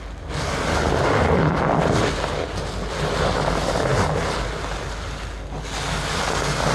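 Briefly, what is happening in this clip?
Soaked sponges squeezed and worked by gloved hands in a basin of thick suds: wet squishing and foam crackle in repeated swells, with a few short sharp pops.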